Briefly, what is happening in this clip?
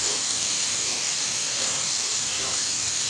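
Steady high-pitched hiss of an insect chorus.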